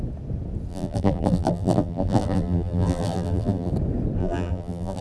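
Striped bass flopping on the hard plastic deck of a kayak, an irregular series of slaps and knocks, over a steady rumble of wind on the microphone.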